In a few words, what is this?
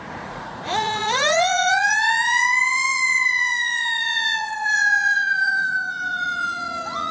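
fire truck siren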